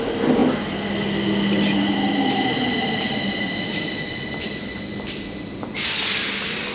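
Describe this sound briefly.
Metro train at the platform: a steady multi-tone electric whine with a low hum that swells and fades.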